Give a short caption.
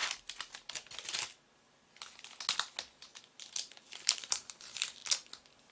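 Thin plastic film being peeled off a takeout food tray and crumpled, crackling in irregular spurts.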